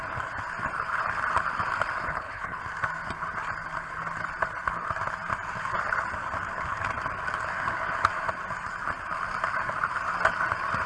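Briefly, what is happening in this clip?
Märklin H0 model train running steadily along metal track, a continuous rolling whir sprinkled with many small clicks from wheels over the rails.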